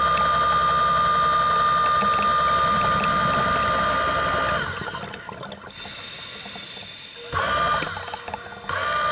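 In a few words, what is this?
underwater scooter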